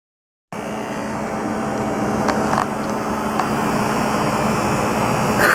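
Electric hair clippers running with a steady buzz while cutting hair close to the scalp. A short, louder sound comes just before the end.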